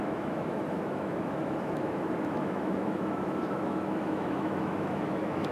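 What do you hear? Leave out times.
Boeing 787-8 airliner on final approach, its Rolls-Royce Trent 1000 turbofan engines a steady hum and hiss that grows slowly louder as it nears touchdown.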